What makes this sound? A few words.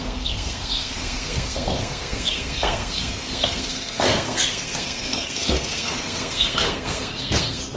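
sheep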